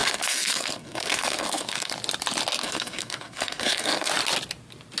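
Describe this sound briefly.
Foil wrapper of a 2013-14 Upper Deck Team Canada hockey card pack crinkling and tearing as it is ripped open by hand.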